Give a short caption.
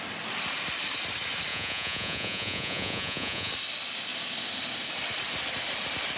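Steam locomotive 60103 Flying Scotsman, a three-cylinder LNER A3 Pacific, hissing loudly as steam blasts from its open cylinder drain cocks while it moves slowly.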